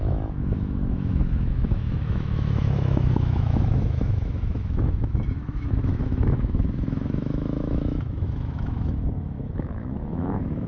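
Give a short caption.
Several motorcycles riding a low-speed cone course, their engines repeatedly revving up and dropping back in pitch, over steady wind rumble on the microphone.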